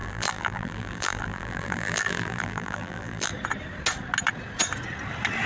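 Hammer striking a steel drift set in the yoke of a truck propeller shaft: about ten sharp metallic blows at an uneven pace, some coming in a quick cluster. This is the work of knocking out the universal joint cross and its bearing cups.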